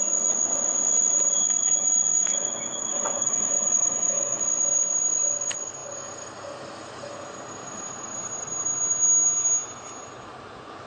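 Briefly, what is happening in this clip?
Kanto Railway KiHa 2203/2403 diesel railcar moving slowly, its steel wheels giving a steady high-pitched squeal.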